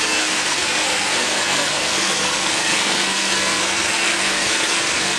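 Stone cutting machine running steadily: a constant motor hum with an even hiss over it.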